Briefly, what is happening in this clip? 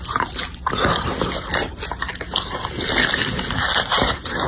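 A person biting into and chewing a snack held in a paper wrapper: faint, irregular crunching.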